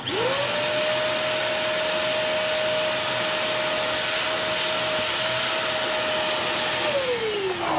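Canister wet/dry shop vacuum switched on: the motor spins up within half a second to a steady high whine with a rush of air, runs about seven seconds, then is switched off and winds down in a falling whine. It is running on inverter power from a 24 V battery bank, drawing about 900 W, as a test of a new 220 V circuit.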